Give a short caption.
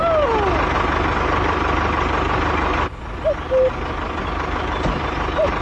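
Steady engine running noise, like a tractor idling.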